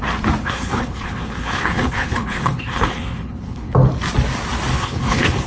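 Padded paper mailer envelope being opened and handled: dense crinkling and rustling of paper, with a few sharper snaps in the second half.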